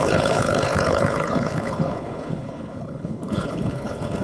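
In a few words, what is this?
motorcycle engine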